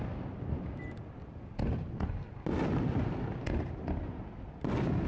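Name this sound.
fireworks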